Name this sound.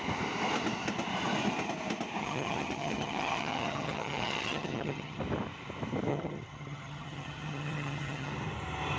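electric train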